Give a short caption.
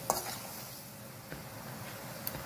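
Metal spatula stirring and scraping diced chicken, onions and vegetables in a metal kadai, with irregular clinks and scrapes of the spatula against the pan over a steady sizzle of frying.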